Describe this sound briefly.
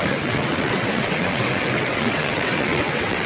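A flash-flood torrent of muddy water surging down a street: a loud, steady rush of water.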